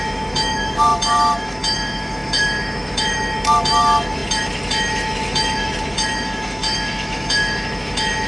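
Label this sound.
toy train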